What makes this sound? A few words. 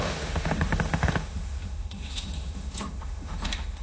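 bolts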